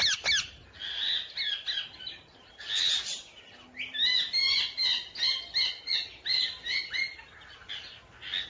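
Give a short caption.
Parrots chattering: a steady run of short chirps, squawks and warbling calls, with a few sharp clicks scattered through.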